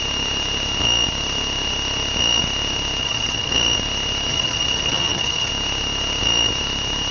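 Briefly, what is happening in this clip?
Drone of the Cessna 162 Skycatcher's engine and propeller, heard inside the cockpit.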